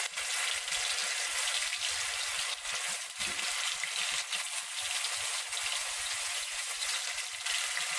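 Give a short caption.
Paneer cubes sizzling in hot mustard oil in a kadai, a steady frying hiss with scattered sharp crackles as more cubes are added one at a time.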